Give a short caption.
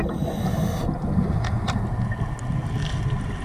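Underwater sound through a camera housing: a steady low rumble of water.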